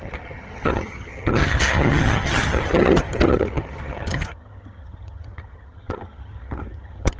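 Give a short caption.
Drift trike wheels rolling and sliding on asphalt with wind rushing over the camera.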